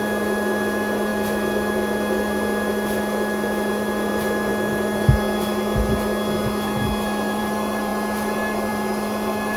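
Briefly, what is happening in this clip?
Small electric air blower on a homemade fog machine switched on.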